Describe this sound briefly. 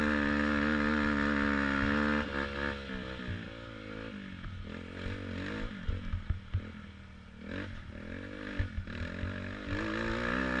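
Youth racing quad's engine revving up and down with quick throttle blips over a rough trail, along with rattling knocks.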